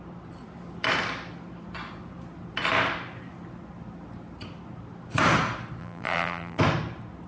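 Several sharp knocks at uneven intervals, the loudest about five seconds in and two quicker ones after it: a metal cork borer being driven through a raw potato and knocking against the cutting board beneath.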